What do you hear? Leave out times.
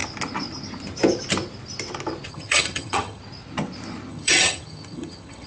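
Small metallic clicks and ticks of a ring spanner working a bleed nipple out of a motorcycle brake caliper, the nipple tight on its threads.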